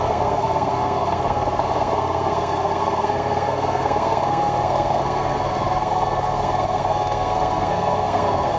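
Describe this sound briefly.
Motorcycle engine running steadily while riding uphill.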